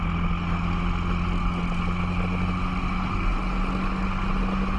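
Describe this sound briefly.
Onboard Briggs & Stratton 206 four-stroke single-cylinder kart engine running at part throttle.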